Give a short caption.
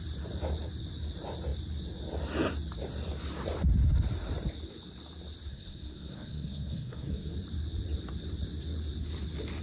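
Night insects chirring steadily in a high, continuous band.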